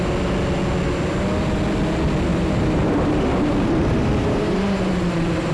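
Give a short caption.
Camera drone's motors and propellers whirring close to the microphone: a loud, steady hum whose pitch wavers up and down.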